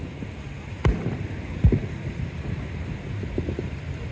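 Wind rumbling on the microphone over beach surf, broken by a few short dull thumps, the loudest a little after one and a half seconds in.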